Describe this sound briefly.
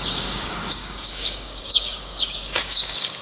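Small birds chirping faintly in short, high, repeated calls.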